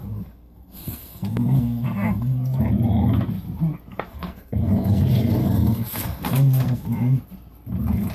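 Carolina Dog growling over its raw meat in several long, low rumbles with short breaks, with faint clicks of its teeth gnawing partially frozen meat.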